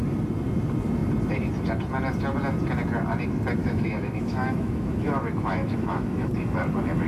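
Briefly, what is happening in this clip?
Steady, loud cabin roar of an Airbus A320 climbing after takeoff: engine and airflow noise heard from a window seat. A cabin announcement voice over the PA runs through it.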